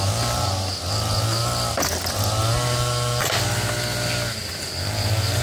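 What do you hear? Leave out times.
An engine running steadily.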